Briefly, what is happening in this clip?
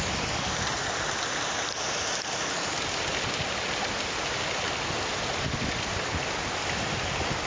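Steady rush of falling water from a waterfall's cascades, with wind buffeting the microphone in irregular low gusts.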